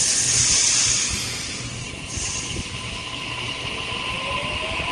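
Sydney Trains Waratah A-set electric double-deck train moving off. A sudden burst of air hiss comes at the start and a shorter one about two seconds in, then the traction motors give a rising whine over a steady high tone and a low running rumble.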